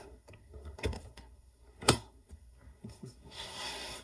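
Close handling noises: a few short knocks, the loudest about two seconds in, then a burst of rustling near the end.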